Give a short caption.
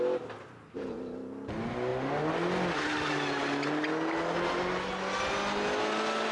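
Race car engines revving hard while the cars spin donuts on tarmac, with tyres squealing.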